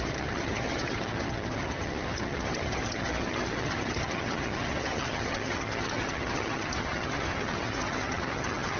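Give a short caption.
Steady rain falling, with scattered close drops ticking.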